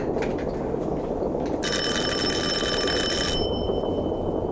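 A high-pitched bell rings steadily for nearly two seconds, starting suddenly about two seconds in, then cuts off, leaving a faint fading ring.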